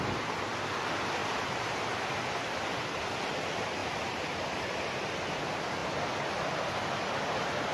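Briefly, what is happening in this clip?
Waterfall.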